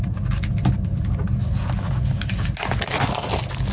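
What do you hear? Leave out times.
Plastic shrink-wrap on a CD case being torn and peeled off.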